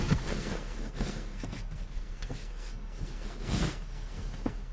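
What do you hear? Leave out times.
Fabric rustling and swishing in irregular bursts as a padded sleeping bag is shaken out, spread and knelt on, over a steady low hum.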